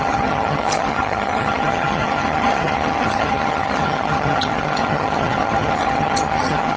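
A person eating rice and fish by hand and chewing, with small mouth clicks, a few soft bumps and one sharp knock about two and a half seconds in. Under it runs a steady mechanical hum, like a room fan.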